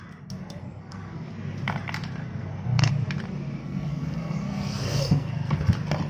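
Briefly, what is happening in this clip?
Small clicks and scrapes of fingers handling a printed circuit board and bending diode wire leads, scattered irregularly over a steady low background hum.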